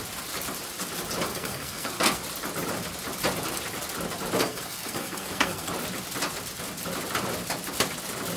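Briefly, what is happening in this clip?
Rain drumming steadily on a tin roof, with many single drops landing as sharp, irregular ticks. A bird calls in the background.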